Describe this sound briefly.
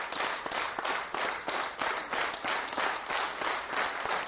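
Theatre audience applauding.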